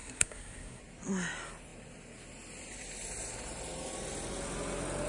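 A motor vehicle approaching on the street, its low engine hum growing steadily louder over the last few seconds with a faint rising tone.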